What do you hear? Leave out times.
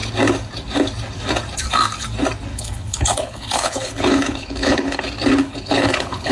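Close-miked crunching and chewing of frozen cola ice bars.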